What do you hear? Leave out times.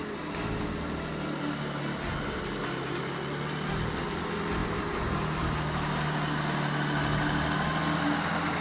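Caterpillar motor grader's diesel engine running steadily as it grades a dirt road.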